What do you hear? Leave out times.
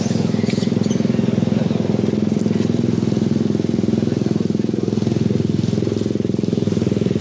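A small engine running steadily.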